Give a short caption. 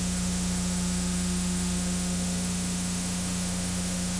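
Steady hiss with a constant low electrical hum and nothing else: the noise floor of a silent home-movie transfer with no recorded sound.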